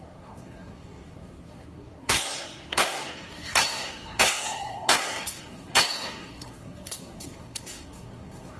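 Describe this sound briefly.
Rapid semi-automatic pistol fire in two strings.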